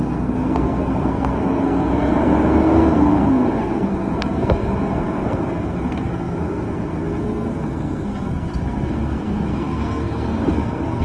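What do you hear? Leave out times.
Garbage truck's diesel engine running steadily as it works the street.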